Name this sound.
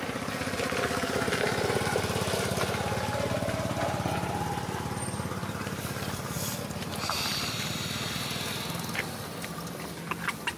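engine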